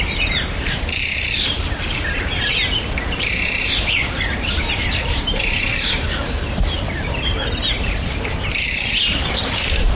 Stereo recording in a farm on iPhone SE with Zoom iQ5 and HandyRec. App.